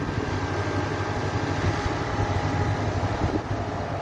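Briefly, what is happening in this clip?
Diesel engines of beet-harvesting machinery running steadily under work, a tractor with its harvester and a self-propelled beet loader, giving a continuous low hum.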